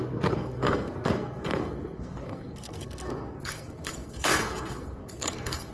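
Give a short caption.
Armed drill team working drill rifles on concrete: a quick, uneven run of sharp claps and thumps from rifles being slapped and struck and boots stamping.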